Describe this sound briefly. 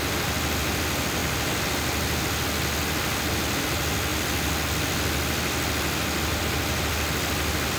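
Diesel engine of a standing passenger train idling: a steady low hum that holds even throughout, with a constant hiss over it.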